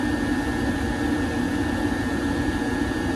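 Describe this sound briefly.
A parked 209 series electric train idling with its pantograph up: a steady whine and fan-like rush from its onboard electrical and cooling equipment.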